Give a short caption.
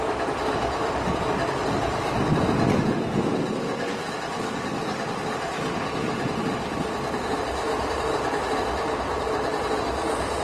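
Freight train rolling steadily, its cars' wheels clicking and rumbling over the rails.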